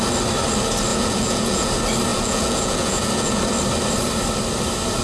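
King KP130 pellet stove running on high heat, its room fan blowing at a high speed and making a steady hum.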